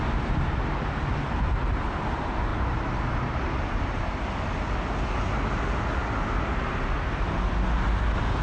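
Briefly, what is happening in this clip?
Steady road traffic noise from cars passing along a city street.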